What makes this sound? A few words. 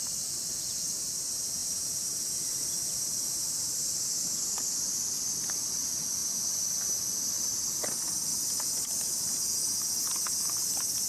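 insects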